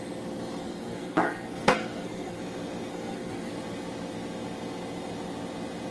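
Bosch WVT 1260 washing machine on its final spin at high speed: a steady hum with a few held tones from the motor and drum. Two sharp knocks come about half a second apart, a little over a second in.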